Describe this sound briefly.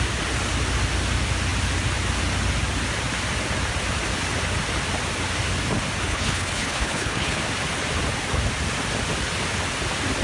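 Wind buffeting the microphone on a moving ferry, over the steady rush of the wake and a low rumble.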